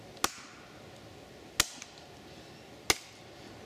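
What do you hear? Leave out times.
A mattock splitting a block of dry wood on a tree stump.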